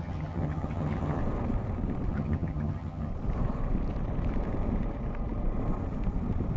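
Motorcycle riding slowly along a wet road: a steady low rumble of the engine and tyres mixed with wind on the microphone.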